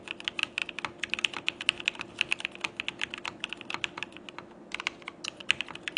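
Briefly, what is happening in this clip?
Continuous typing on a Frog by Geonworks mechanical keyboard with JWICK Black Full Nylon v2 linear switches (stems lubed with Krytox 205g0) in an aluminium plate, with no foam and CRP R4 keycaps.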